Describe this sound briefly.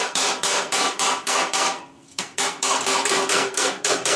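Ball-peen hammer tapping rapidly on the folded corner of a sheet-steel door laid on an anvil, in bursts with short pauses, dressing the mangled corners where the bent edges cross into a rounded edge.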